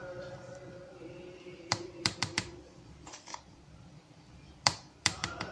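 A spoon tapping against the rim of a blender jug in two quick bursts of clicks, about one and a half seconds in and again about four and a half seconds in, as spoonfuls of gram flour are knocked off into the jug.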